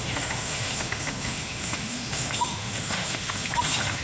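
Hands rustling and handling in grass, with a cluster of soft knocks near the end as a caught climbing perch is put into a woven basket. A faint, evenly repeated high chirping runs underneath.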